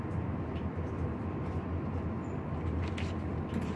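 Steady low machine hum with an even hiss over it, and a couple of faint clicks near the end.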